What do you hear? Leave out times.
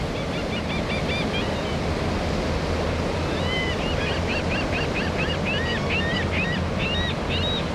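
Distant drone of a formation of SNJ Texans' Pratt & Whitney R-1340 nine-cylinder radial engines as the aircraft approach, slowly growing, under a steady rushing background noise.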